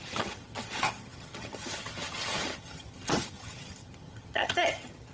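Bugaboo Stardust travel cot being folded by hand: a few light clicks and knocks from its frame, a soft rustle of fabric, and a sharp click about three seconds in as the frame collapses.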